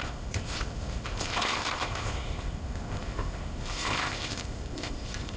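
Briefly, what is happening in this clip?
Paper and document folders being handled, rustling in short bursts.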